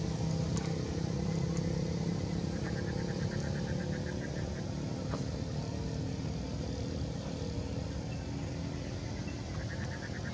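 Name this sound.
vehicle engine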